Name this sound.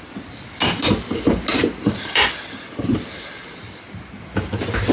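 metal tools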